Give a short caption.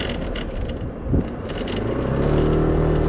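A scooter's motor runs steadily as it rides along a street, with road and wind rumble.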